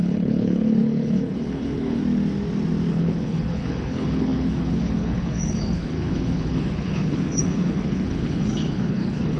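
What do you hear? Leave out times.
Road traffic noise from passing motor vehicles.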